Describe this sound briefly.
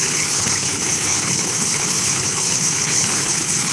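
Supercharged hot-rod V8 idling with a steady, lumpy pulse.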